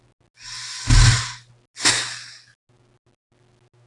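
A man breathing out heavily into a close microphone: one long breath about a second in, with a low puff of air hitting the mic, then a second, shorter breath.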